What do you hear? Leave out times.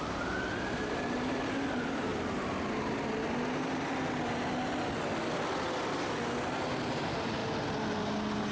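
Police vehicle sirens sounding a slow wail, each cycle rising quickly and falling slowly.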